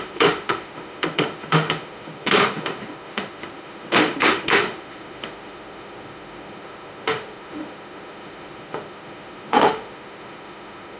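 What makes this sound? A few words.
plate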